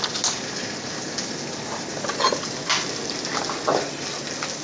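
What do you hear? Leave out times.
Knife cutting up a raw chicken.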